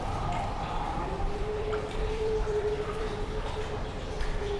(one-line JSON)
{"title": "Voices in the Old Sewage Cleaning Station", "date": "2009-08-10 09:35:00", "description": "Visitation of sedimentation tanks in complex of Old Sewage Cleaning Station in Bubeneč. There are 10 sedimentation tanks 90 meters long and 6 meters deep. There is amazing acoustics In the space just 4 meters under the ground. The length of the sound delay is about 12 seconds. You can hear the voice of sound artist Kanade and running water.", "latitude": "50.11", "longitude": "14.40", "altitude": "183", "timezone": "Europe/Prague"}